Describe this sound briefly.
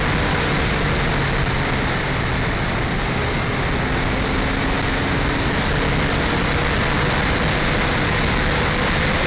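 Wind rushing over an uncovered camera microphone on a moving Yamaha FZ1 motorcycle, loud and steady, with the bike's inline-four engine running underneath at a fairly constant note that drifts a little in pitch.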